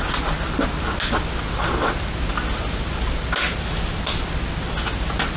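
Disposable gloves being pulled on and worked over the hands: a scattering of sharp light snaps and clicks, about six in all, the loudest a little under three and a half seconds in.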